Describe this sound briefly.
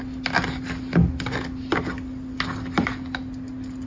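Crab pieces simmering in a thick coconut curry sauce in a pan, with irregular sharp clicks and pops from the sauce and a spoon knocking against the pan, over a steady low hum.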